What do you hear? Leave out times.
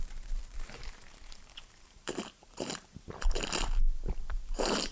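A man drinking from a glass close to a microphone.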